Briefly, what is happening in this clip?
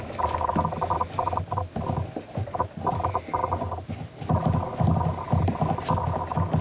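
Hands rolling a coil of air-drying clay back and forth on a tabletop: repeated rubbing strokes of palms and clay against the table.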